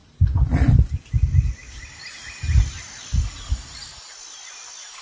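Outdoor wildlife ambience: birds chirping now and then over a steady high shrill trill that pulses every second or two. Irregular low rumbles run through the first four seconds and then stop.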